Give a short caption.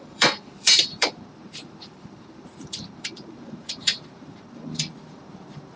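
Small steel screws and nuts clicking and clinking against the metal frame of a 3D printer kit as they are handled and fitted by hand. The ticks come irregularly.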